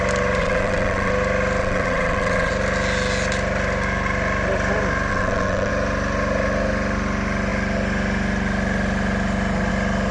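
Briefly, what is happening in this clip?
An engine running steadily at one speed.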